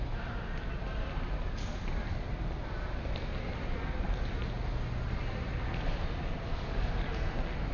New Taipei City, Taiwan - Train station and underground mall
Banqiao District, New Taipei City, Taiwan